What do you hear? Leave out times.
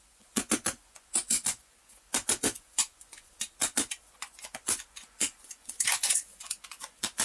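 Sharp hammer taps, often in quick pairs, knocking the field coil out of a Miele vacuum cleaner motor's plastic housing.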